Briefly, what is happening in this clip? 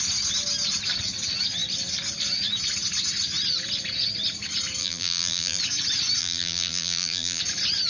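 Many small birds chirping and twittering without pause, a dense high-pitched chorus.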